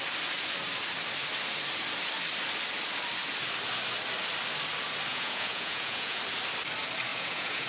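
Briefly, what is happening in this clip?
Steady rush of falling water, an even hiss without pauses or rhythm.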